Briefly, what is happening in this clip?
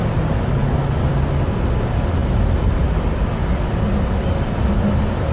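Road traffic at a railroad grade crossing.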